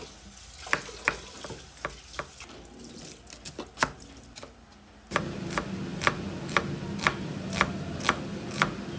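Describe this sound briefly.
Chef's knife chopping on a wooden cutting board, sharp knocks of the blade.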